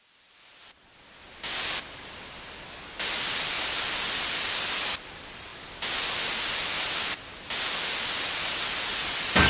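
Television static hiss, fading in and then switching abruptly between louder and softer stretches every second or two. A loud thud comes just before the end.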